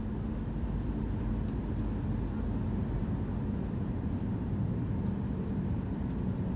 Sound effects > Vehicles
Commercial Jet Landing - Interior
Interior sound of a Southwest Airlines Boeing 737 commercial jet landing in Tulsa, OK.